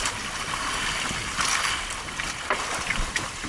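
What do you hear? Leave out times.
Steady hiss of open water and wind around a small wooden outrigger boat, with a few light clicks or knocks from the boat.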